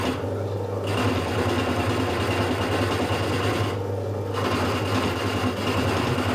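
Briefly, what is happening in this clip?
1930s Myford metal-turning lathe, which the owner takes for an ML4, running steadily on its belt-driven single-phase electric motor with a constant hum while the tool rough-cuts an aluminium alloy bar.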